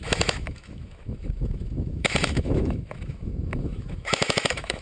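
Airsoft electric rifle firing three short full-auto bursts, about two seconds apart, each a rapid string of clicks.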